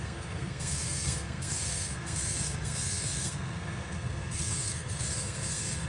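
Airbrush hissing as it sprays a light tack coat of 2K clear, in several passes with brief pauses between them, over the steady hum of the spray booth's exhaust fan.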